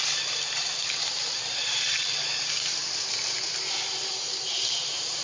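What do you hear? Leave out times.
Steady high insect chorus, an even buzzing hiss, with a few soft rustles and taps in leaf litter.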